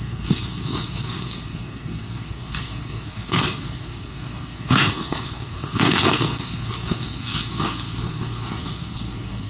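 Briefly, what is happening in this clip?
Junglefowl roosters sparring.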